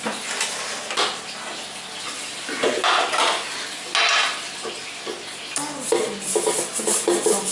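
Spatula stirring and scraping a bun batter in a stainless steel mixing bowl, with occasional knocks against the metal. The strokes come faster and closer together in the last couple of seconds.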